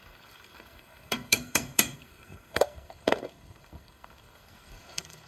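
Rice deep-frying in hot oil in a cast iron pot, a steady faint bubbling sizzle. A quick run of four sharp clicks comes about a second in, and two more knocks follow about a second later.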